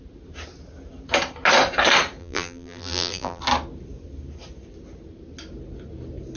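Metal parts and hand tools clinking and knocking while being handled on a stationary engine's crankcase: a quick cluster of sharp clinks about one and a half seconds in, then a few faint taps.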